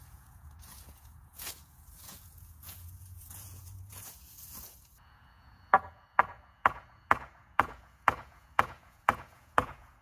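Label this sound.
power saw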